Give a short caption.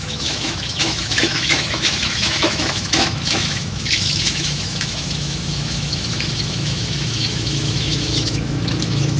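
Water from a garden hose pouring steadily into a plastic bucket.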